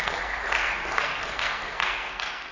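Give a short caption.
The last held notes die away.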